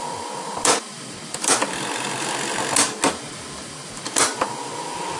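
Piano-key transport buttons of a late-1960s Sharp RD-426U cassette recorder clicking as they are pressed: five sharp clicks, two of them close together, over a low steady hiss, as the test recording is stopped and cued for playback.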